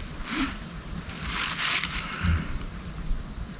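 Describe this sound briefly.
Steady, high-pitched insect chirring, like crickets.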